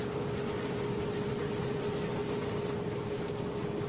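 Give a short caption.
Steady machinery hum with one constant tone, from a barge's cobblestone-unloading machinery, over an even rush of stones running down through the hold into the conveyor trough.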